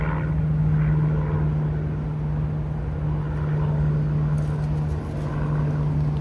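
A steady low mechanical hum, like a motor or engine running, holding one low tone throughout.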